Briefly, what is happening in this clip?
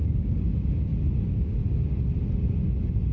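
Airliner cabin noise on descent: the steady rumble of an Airbus A319's IAE V2524-A5 turbofans and rushing air, heard from a window seat.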